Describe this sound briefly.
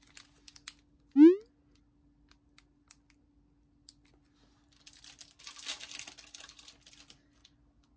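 Kitchen handling sounds: rustling in several bursts and small clicks and taps as pieces of rice cake are laid on the plates of an electric waffle maker and its lid is shut, over a faint steady hum.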